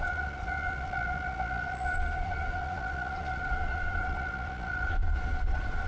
Fongshan, Kaohsiung - Side of the tracks
高雄市 (Kaohsiung City), 中華民國, 17 March 2012, 13:31